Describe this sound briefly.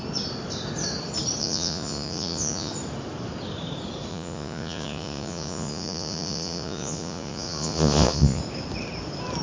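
Several small songbirds singing and chirping in quick high phrases, with a few short soft thumps.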